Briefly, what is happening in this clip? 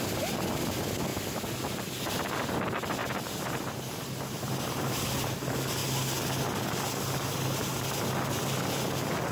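Speedboat at speed: its engine running with a steady low hum, under the rush and splash of water along the hull and wind noise on the microphone.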